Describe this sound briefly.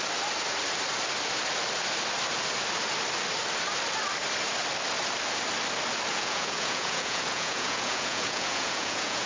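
Steady, loud rush of water from a waterfall and a stream cascading over rocks.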